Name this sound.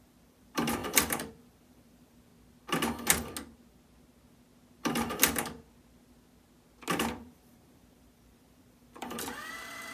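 cassette deck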